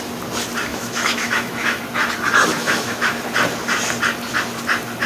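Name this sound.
dog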